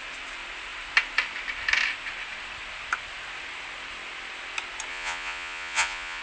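Light clicks and knocks of a plastic and metal children's tricycle being handled and assembled as its front wheel and fork are fitted into the frame. The knocks come scattered, with a louder cluster about two seconds in, over a steady hiss.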